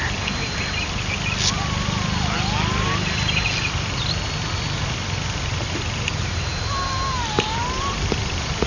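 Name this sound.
bird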